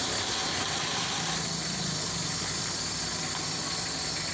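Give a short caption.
Mitsubishi L300 van's engine idling steadily with a low hum.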